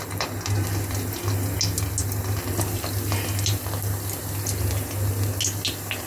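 Thread-tied stuffed bitter gourds frying in hot oil in a kadai: faint, scattered crackles and pops as more gourds are added.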